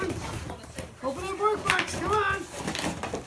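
Mostly a person's high, coaxing speech. Between the words there are a few short clicks and rustles as a dog paws and bites at a small cardboard box.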